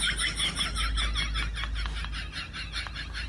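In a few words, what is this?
animal chirping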